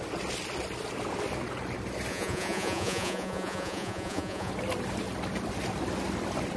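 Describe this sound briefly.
Wind buffeting the microphone over a steady low engine hum.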